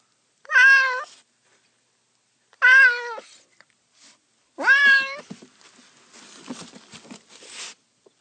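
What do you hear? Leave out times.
A cat meowing over and over.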